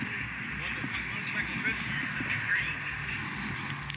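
Steady outdoor background noise with a low, uneven rumble of wind on the microphone and faint, indistinct voices.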